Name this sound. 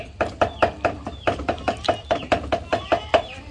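cleaver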